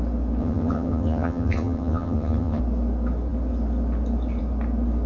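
A spoon dipping into thick, creamy corn soup in a glass mug: small wet squishes and faint scattered clicks, over a steady low hum.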